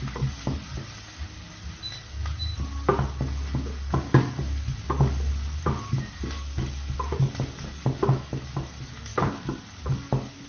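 Wooden spatula stirring onion and garlic sautéing in oil in a stainless steel pot: irregular knocks and scrapes of the spatula against the pot over a light sizzle.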